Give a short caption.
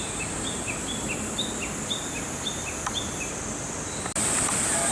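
Summer outdoor ambience: insects droning steadily at a high pitch.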